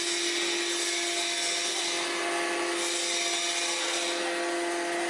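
Horizontal bagging baler's hydraulic power unit running steadily: a constant motor-and-pump hum with a few steady tones over a hiss.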